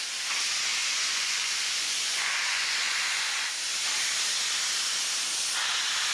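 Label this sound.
steam locomotive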